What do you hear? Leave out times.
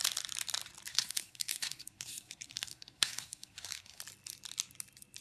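Foil booster pack wrapper of trading cards crinkling and tearing as it is opened by hand, in irregular bursts of crackling.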